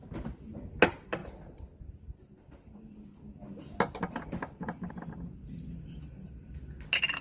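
Raw oyster shells clattering and clacking against a stainless steel bowl and each other as they are handled: a sharp clack about a second in, a run of quick clicks around the middle, and another short clatter near the end.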